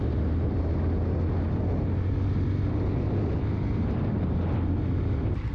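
Bajaj Pulsar 125's single-cylinder engine running as the motorcycle is ridden, with wind rushing over the microphone. Near the end there is a click and the noise drops.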